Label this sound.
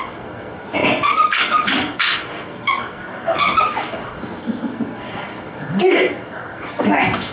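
dog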